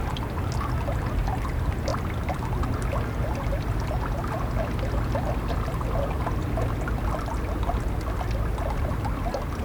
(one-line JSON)
{"title": "berlin: landwehrkanal - the city, the country & me: landwehrkanal", "date": "2013-01-28 16:37:00", "description": "melt water runs down into landwehrkanal\nthe city, the country & me: january 28, 2013", "latitude": "52.49", "longitude": "13.44", "timezone": "Europe/Berlin"}